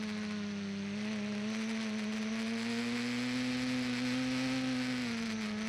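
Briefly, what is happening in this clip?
Electric multirotor's motors and propellers whining steadily, picked up by a camera mounted on the craft. The pitch wavers slightly with throttle.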